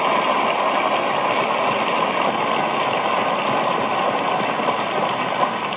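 Theatre audience applauding, heard through a television's speaker; the clapping eases off slowly toward the end.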